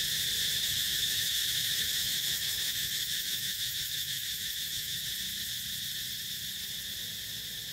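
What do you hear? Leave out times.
Steady, high-pitched chirring of an insect chorus.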